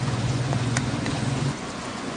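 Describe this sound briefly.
Minced meat, potato and onion filling sizzling in oil in a metal frying pan over a wood fire, stirred with a wooden spoon.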